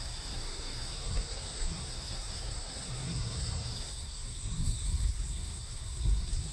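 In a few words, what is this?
insects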